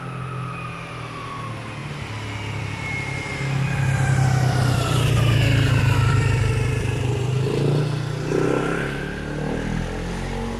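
A motor vehicle passing by. Its engine grows louder to a peak around the middle, then fades, and its pitch slides down as it goes.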